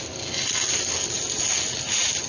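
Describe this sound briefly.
Metal spatula scraping and tapping against a frying pan as it slides under a thin filled crêpe to fold and roll it.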